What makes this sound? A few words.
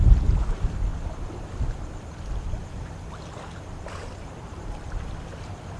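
wind noise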